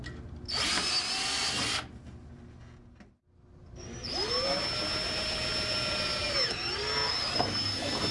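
Cordless drill with a 3/8 inch bit boring holes: a short run of about a second, a pause, then a longer run of about five seconds with a high motor whine that dips in pitch for a moment as the bit loads.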